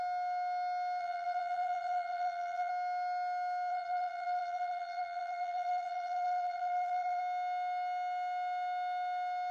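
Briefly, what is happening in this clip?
Darley Model 2 outdoor warning siren sounding one steady tone at constant pitch and level during a tornado siren test.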